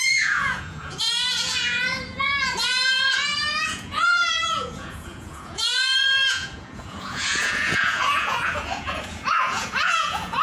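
Goat bleating about five times in the first seven seconds: high calls with a quavering pitch, each about half a second to a second long.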